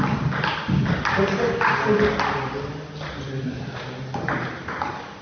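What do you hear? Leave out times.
Table tennis rally.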